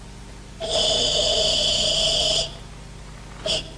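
A karateka's forceful ibuki breathing during a slow kata: one long, strained, hissing exhale of nearly two seconds starting about a second in, then a short sharp breath near the end.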